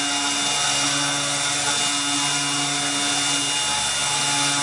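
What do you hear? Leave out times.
CNC 3018 desktop router engraving laminate flooring with a V-bit.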